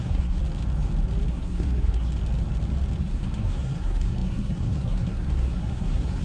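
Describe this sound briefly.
A car driving along, with a steady low rumble of road and engine noise.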